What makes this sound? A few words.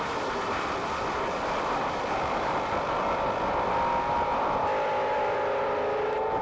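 drag race car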